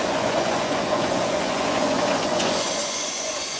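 JNR D51-class steam locomotive No. 200 rolling slowly past with a steady hiss of steam.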